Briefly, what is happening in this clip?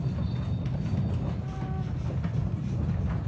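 Deep steady rumble of a strong earthquake shaking a house.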